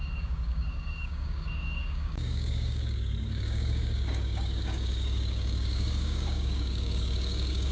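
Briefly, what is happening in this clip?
Truck backup alarms and engines in three cuts. First a high backup alarm beeps steadily over an engine.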